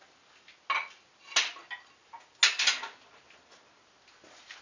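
Metal tools clinking and clanking as they are handled and set down on a workbench: a handful of sharp, ringing clanks, the loudest two close together about two and a half seconds in.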